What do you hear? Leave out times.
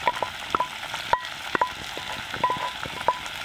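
Diced onions sizzling as they fry in a hot cast iron Dutch oven, stirred and scraped with a wooden spatula, with sharp crackles through the hiss.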